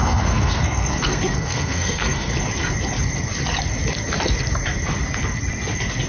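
Crickets trilling steadily at a high pitch, with a few short soft clicks and taps from a puppy eating rice out of a metal pan.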